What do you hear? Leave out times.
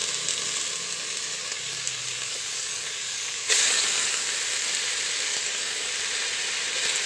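Raw chicken pieces sizzling as they are dropped into a hot aluminium pot of sautéing ginger, garlic, onion and tomato.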